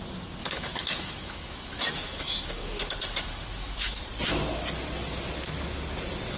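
Sharp metal clinks and knocks of a steel taper-shank drill bit being handled and seated into a drill press spindle, a dozen or so scattered strikes.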